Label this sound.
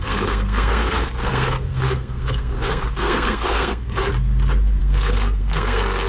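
drum carder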